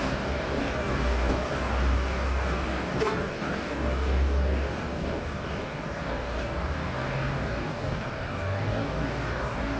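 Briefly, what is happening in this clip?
Steady road traffic noise.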